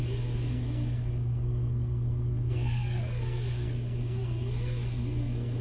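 Industrial sewing machine's motor running with a steady low hum.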